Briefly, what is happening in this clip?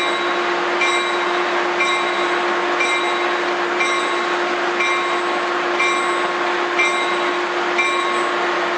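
Metrolink bilevel commuter train approaching and passing close by.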